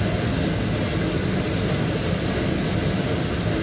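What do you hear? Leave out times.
Dry blast cabinet in use: a steady hiss of compressed air and abrasive media blasting paint and rust off a steel brake pipe, over a low steady hum.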